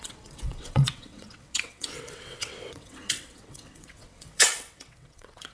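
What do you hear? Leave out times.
Close-up chewing and wet mouth sounds of people eating fufu with banga soup by hand: scattered lip smacks and sharp clicks of the mouth, irregular throughout.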